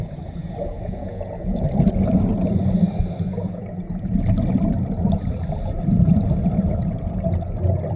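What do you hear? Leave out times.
Scuba diver breathing through a regulator underwater.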